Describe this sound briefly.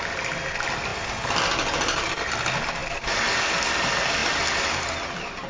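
Electric hand mixer running steadily, its beaters whisking an egg into a creamed butter, sugar and cream-cheese batter in a glass bowl.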